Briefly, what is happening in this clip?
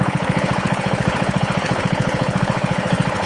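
Briggs & Stratton 18.5 HP Intek OHV single-cylinder lawn-tractor engine running steadily.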